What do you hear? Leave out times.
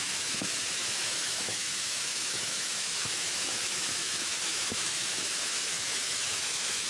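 Steady hiss of Manoa Falls, a tall, thin waterfall, pouring down a rock face and splashing into the pool at its base.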